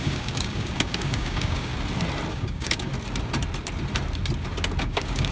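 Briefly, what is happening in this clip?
Heavy rain drumming on a car's roof and windscreen, heard from inside the cabin, with many sharp individual drop strikes over a low steady rumble of the car driving.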